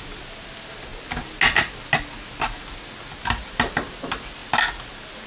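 Scattered small clicks and light taps from a Bronica S2A's mirror frame and metal body as fingers press the frame back down into place. The sharpest clicks come about one and a half seconds in and about four and a half seconds in.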